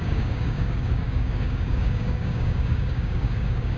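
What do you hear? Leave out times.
Freight train's boxcars and refrigerator cars rolling past: a steady rumble of steel wheels on the rails.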